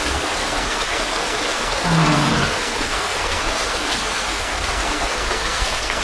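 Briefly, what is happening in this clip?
Small waterfall spilling into a shallow rock pool: a steady, even rush and splash of falling water.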